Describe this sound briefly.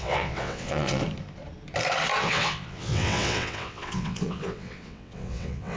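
Several short bursts of scraping and rustling, about four, from a hand handling things around a shower tray's edge.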